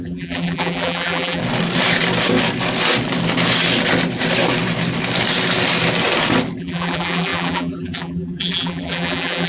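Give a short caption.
Plastic mailer bag wrapped in packing tape crinkling as it is handled and cut open with a hobby knife, with the tape tearing. The crackling comes and goes in irregular spells with a few short pauses.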